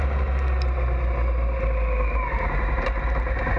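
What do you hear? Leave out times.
Honda ST1100 Pan European's V4 engine running on the move, with road noise. It holds a steady cruising note.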